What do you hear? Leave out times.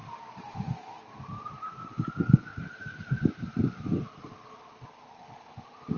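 Emergency vehicle siren sounding a slow wail.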